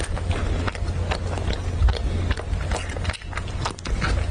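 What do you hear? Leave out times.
Close-miked mouth sounds of biting and chewing a soft pork floss bun with a creamy filling: a continuous run of small clicks and smacks, over a steady low hum.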